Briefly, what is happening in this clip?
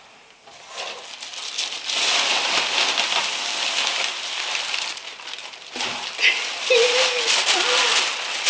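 Plastic wrapping and packing peanuts rustling and crinkling as a plastic-wrapped potted plant is pulled out of a cardboard box.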